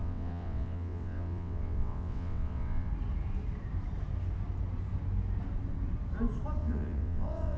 lombok street atmosphere bicycle bells